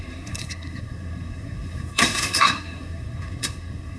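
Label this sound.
metal parts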